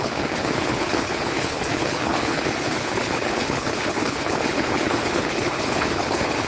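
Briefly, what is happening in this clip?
Monsoon-season rain falling steadily on garden leaves, an even, unbroken hiss of drops.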